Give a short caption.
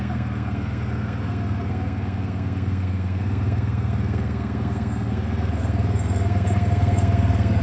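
CFMoto CForce 520L ATV's single-cylinder four-stroke engine running as the quad drives by towing a trailer, growing louder as it approaches.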